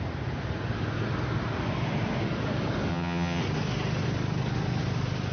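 Low, steady rumble of a vehicle engine, growing slightly louder over the seconds.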